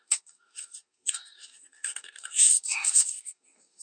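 Packaging being handled: a sharp click as a small cardboard accessory box is opened, then irregular crinkling and rustling of a plastic bag wrapped round a charging cable as it is lifted out.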